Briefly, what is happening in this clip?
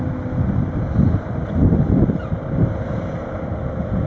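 Heavy diesel engines running in a truck-loading yard, with wind buffeting the microphone.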